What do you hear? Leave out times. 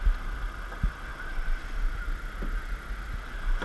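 Steady rush of a fast river rapid, with wind gusting on the microphone as a fluctuating low rumble.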